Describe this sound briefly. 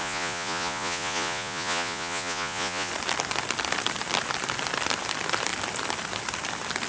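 Steady rain, a dense even hiss of many fine drop ticks.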